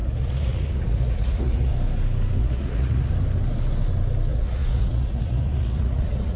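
Wind buffeting the microphone over a steady low rumble and water washing along the hull of a boat at sea.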